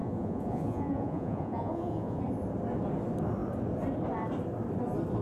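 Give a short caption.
Inside a moving train: the steady rumble of the carriage running along the rails.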